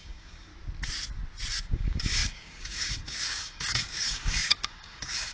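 Car snow brush sweeping loose, fluffy snow off a car's window in repeated swishing strokes, about two a second.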